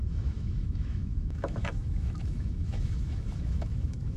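A gill net being hauled by hand into a small wooden boat: light splashes, drips and scattered clicks of the wet net over the gunwale, over a steady low rumble of wind on the microphone and water around the hull.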